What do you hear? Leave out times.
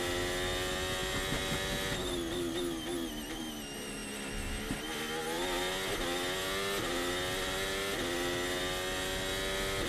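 Onboard sound of a Formula 1 car's 1.6-litre turbocharged V6 hybrid engine on a Monaco pole lap.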